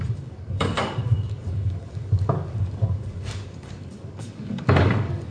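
Performers' footsteps and shuffling on a stage floor: scattered knocks and thuds, the loudest about half a second in and about four and a half seconds in.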